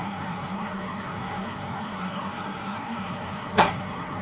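Kittens eating soft weaning food from saucers: faint wet lapping and smacking over a steady low hum. Two short, sharp, louder sounds come about two-thirds of a second apart near the end.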